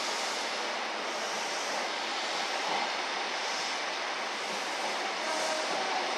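Express passenger train's coaches rolling past close along a station platform: a steady, loud noise of wheels on the rails.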